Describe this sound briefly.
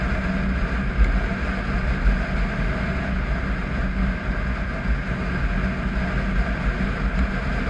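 Triumph Tiger 955i's three-cylinder engine running steadily at a constant cruise, heard on board with wind and tyre noise from the gravel road.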